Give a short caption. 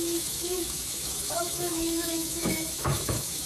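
Kitchen faucet running into the sink, a steady hiss of water.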